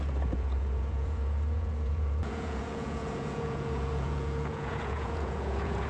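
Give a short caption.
Diesel engines of heavy construction equipment running steadily, the engine note shifting now and then.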